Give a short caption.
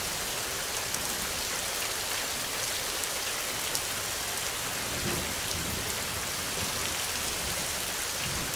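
Steady rain falling, an even hiss of drops on a surface.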